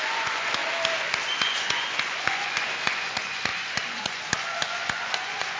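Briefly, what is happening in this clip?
A large audience applauding, a dense patter of many hands clapping.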